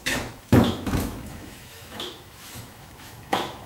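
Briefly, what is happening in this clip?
Footsteps and a wooden chair knocking and bumping on a wooden floor as it is picked up, carried and set down.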